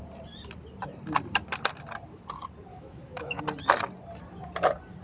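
Hollow plastic toy parts clicking and clacking as loose cow legs are picked up and snapped onto the toy cow's body, a series of sharp separate clicks. A few short bird chirps sound faintly in the background.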